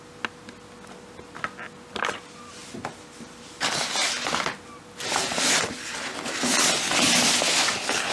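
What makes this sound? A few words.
bag rustling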